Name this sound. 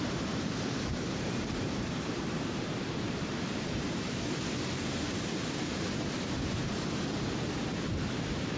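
ocean waves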